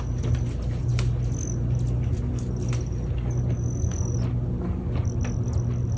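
A bull moose browsing on leafy plants up close: irregular snaps, crackles and crunches of leaves being pulled off and chewed. Behind it run a steady low hum and an on-and-off high, thin trill.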